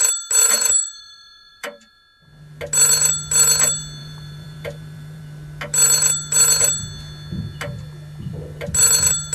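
Black rotary-dial telephone ringing in the British double-ring pattern: four pairs of short rings, about three seconds apart. A steady low hum comes in about two and a half seconds in.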